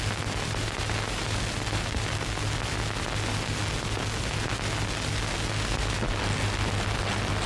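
Old film soundtrack noise with no dialogue: a steady low hum under even hiss, peppered with faint scattered clicks and crackles.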